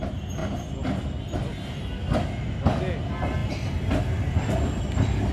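Kolkata tram rolling slowly along street-level rails, with irregular clicks and knocks from its wheels and running gear over a low rumble; voices in the background.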